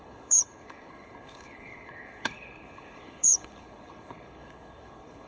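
Fledgling flycatcher giving short, very high-pitched begging calls, twice about three seconds apart.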